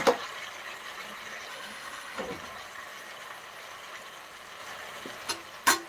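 Chopped vegetables (onions, ivy gourd, drumsticks, okra, green chillies) sizzling steadily in oil in a cooking pot. Over the sizzle come a few sharp knocks and clatters, two near the start and two near the end.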